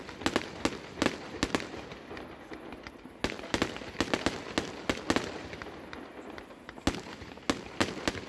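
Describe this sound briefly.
Aerial fireworks display.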